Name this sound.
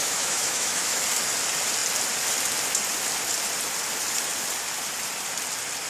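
rain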